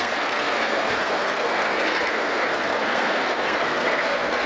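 A large audience of schoolboys applauding steadily at the end of a haka performance, a dense even clapping.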